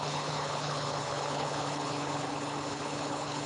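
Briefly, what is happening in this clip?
Oster Dura Classic blender motor switching on and running steadily at one speed, blending a full jar of thick latex paint into a smooth mix.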